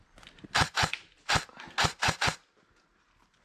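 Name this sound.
airsoft gun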